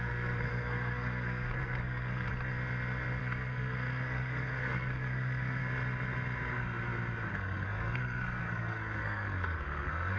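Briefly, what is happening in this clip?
KTM 125 Duke's single-cylinder four-stroke engine running under way, heard from on board the motorcycle.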